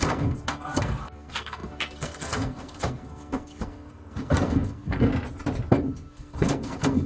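RV shower surround panel being pulled away from the wall and worked out of the shower enclosure: irregular scraping, crackling and knocks as the thin panel flexes and rubs against the frame.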